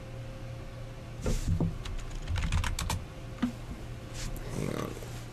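Typing on a computer keyboard: a short run of key clicks about one and a half to three seconds in, and a few more near the end, over a low steady hum.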